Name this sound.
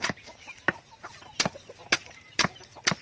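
axe chopping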